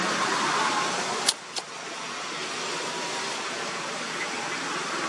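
Road traffic: a car going past, louder in the first second and a half and then a steadier, quieter hum. Two sharp clicks come about one and a half seconds in.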